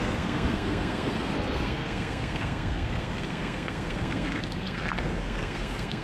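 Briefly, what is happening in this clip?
Steady wind rushing over the microphone of a moving bicycle, with the tyres rolling on rough asphalt underneath.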